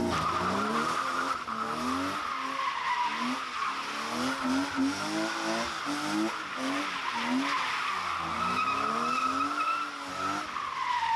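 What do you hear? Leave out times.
BMW E36 with an M52 straight-six drifting on wet asphalt: the tyres keep up a long, wavering squeal while the engine revs up and down again and again.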